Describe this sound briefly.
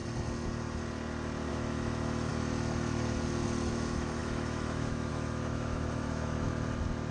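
Mariner outboard motor on a small skiff running under way.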